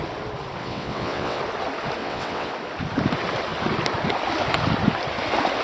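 Wind blowing on the microphone, with small waves lapping at a lake shore: a steady rushing noise with a few faint ticks.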